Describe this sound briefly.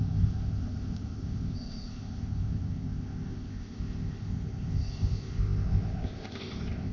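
Low, uneven rumbling background noise, with a few faint short high chirps.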